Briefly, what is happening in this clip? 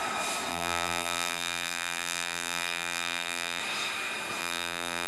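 An F-35B's jet engine whines steadily at low power on deck, with several high tones.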